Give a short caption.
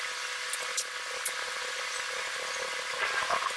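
Scattered light clicks and knocks from hands working on a ceiling-hung projector box and its freshly fitted outlet, over a steady hum.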